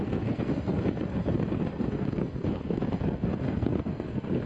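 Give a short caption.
Motorcycle engine running while riding, with wind rushing over the microphone.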